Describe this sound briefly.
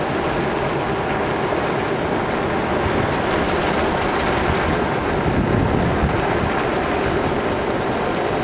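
Steady engine and tyre noise heard from inside a moving car's cabin.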